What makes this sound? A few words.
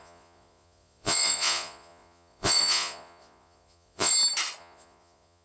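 pistol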